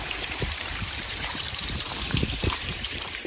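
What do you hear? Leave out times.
Water trickling and dripping steadily in many thin streams off a mossy rock ledge, a constant splashing hiss.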